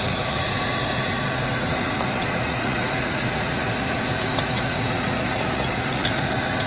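Steady rushing noise with a low, even hum from a burning cinderblock melting furnace, with a few faint clicks in the second half.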